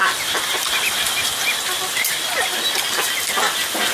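Ducks calling softly in the yard, over scattered short clicks and smacks of someone gnawing meat off a small bone. A faint steady high insect buzz runs underneath.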